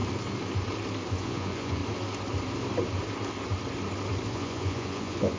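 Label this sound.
rain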